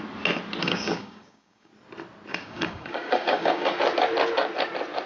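Wooden knob being turned by hand on a threaded steel rod, giving a quick, even run of small clicks, several a second, from about two and a half seconds in. A short burst of clicks and handling comes first.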